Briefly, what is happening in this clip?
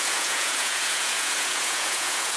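Heavy rain in a downpour, a steady even hiss of falling water with no letup.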